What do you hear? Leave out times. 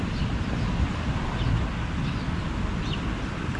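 Wind buffeting the microphone in a steady, gusty low rumble ahead of a thunderstorm, with a few faint, short bird chirps now and then.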